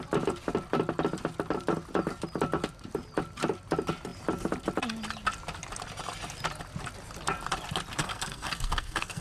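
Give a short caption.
Bundles of bamboo skewers jabbed rapidly into raw pork belly skin on a metal tray, a fast run of taps and clicks, pricking the rind before frying.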